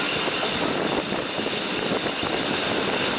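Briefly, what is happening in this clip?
Train running through a station yard, heard at the open window.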